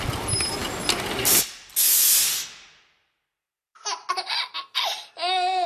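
A dense noisy background with scattered clicks cuts off about one and a half seconds in, followed by a short hiss from a pump spray bottle. After a pause, near the end, come a few short bursts of laughter, the last one wavering in pitch.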